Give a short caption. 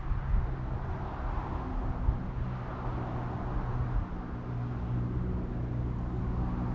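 Street traffic with a vehicle engine running steadily close by.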